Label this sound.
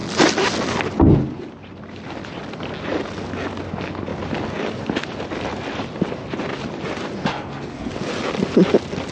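car door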